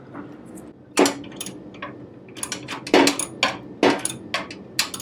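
A nut driver clinking and knocking against the steel parts inside a table saw's cabinet as it is fitted onto the 90-degree blade-tilt stop bolt. There is one sharp knock about a second in, then a run of irregular metallic clinks.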